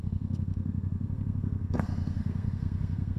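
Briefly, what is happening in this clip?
Motorcycle engine with an Akrapovič aftermarket exhaust idling steadily at a standstill.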